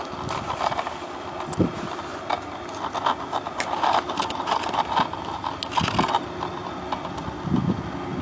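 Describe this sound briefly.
Distant freight train with diesel locomotives rolling past.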